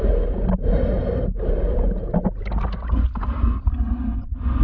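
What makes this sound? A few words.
water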